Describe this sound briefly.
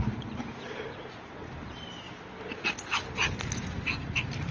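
A Yorkshire terrier sniffing along the grass.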